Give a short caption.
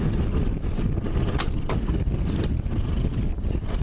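Steady low rumble of wind buffeting the microphone on open water.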